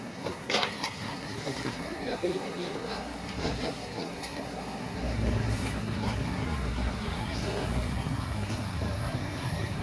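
Car engines running close by in street traffic, with a steady low hum and, from about five seconds in, a louder low rumble as a vehicle moves off or passes.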